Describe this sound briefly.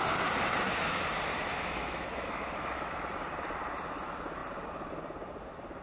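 Boeing 737 MAX 8's two CFM LEAP-1B turbofans at takeoff thrust as the jet climbs out past.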